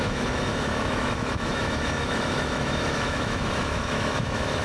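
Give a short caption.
Yamaha Grizzly 660 ATV's single-cylinder four-stroke engine running steadily under way at cruising speed.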